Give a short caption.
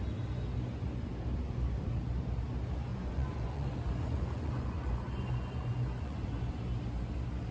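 Steady low rumble of traffic and vehicle engines.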